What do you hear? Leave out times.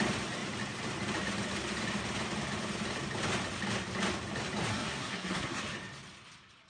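Fire-rated rolling steel door dropping in a closing test: the slatted steel curtain runs down its guides under its own weight with a loud, steady metallic rumble and rattle.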